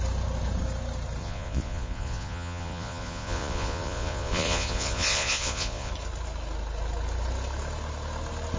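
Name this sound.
tractor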